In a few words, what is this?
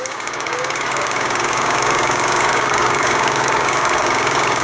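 mechanical noise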